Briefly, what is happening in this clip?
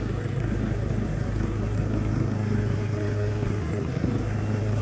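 Riding lawn mower's small petrol engine running steadily at constant speed.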